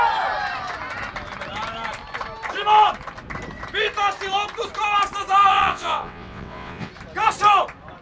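High-pitched children's voices shouting and cheering in overlapping bursts just after a goal in a youth football match, with a few sharp clicks among them.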